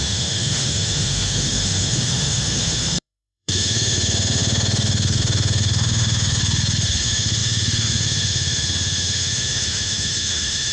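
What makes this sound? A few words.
insects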